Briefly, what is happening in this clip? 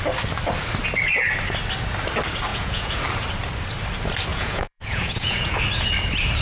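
Chickens in the yard.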